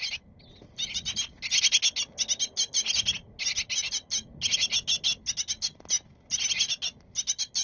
Athens, on Strefi hill, young tits' nest in a lamp post, after a few seconds, a parent bird flew in, touching the microphone.
(Sony PCM D50, Primo EM172)
Athina, Greece, 9 April 2016